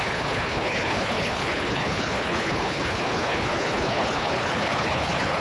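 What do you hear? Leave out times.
Steady rushing of a fast-flowing whitewater river.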